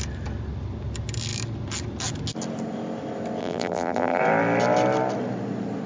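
Ratchet wrench on the valve cover nuts, clicking in a few sharp, irregular strokes. About halfway through, a passing vehicle's engine swells and fades.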